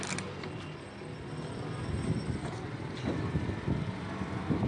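Road vehicle running nearby: a noisy low rumble that grows louder from about two seconds in, with a short knock near the start.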